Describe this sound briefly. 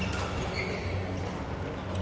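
Badminton rallies on several courts.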